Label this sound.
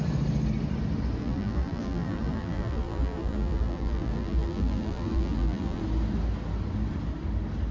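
train horn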